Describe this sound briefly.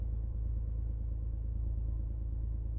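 Beechcraft G36 Bonanza's six-cylinder Continental IO-550 engine running steadily at low power, heard inside the cockpit as a deep, even drone.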